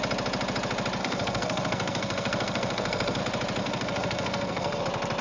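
Mahindra Yuvraj NXT compact tractor's single-cylinder diesel engine running steadily under way in second gear, with a fast, even chugging pulse.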